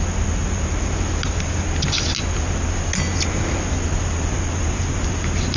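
A few light clicks of small parts being handled: carbon vanes picked out of a steel parts tray and set into the slots of a dry vacuum pump's rotor. There are about six separate clicks, the loudest a little under two and a half seconds in, over a faint low hum.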